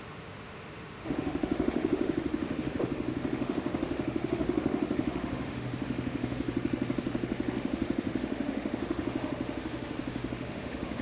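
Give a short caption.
Steady outdoor background noise.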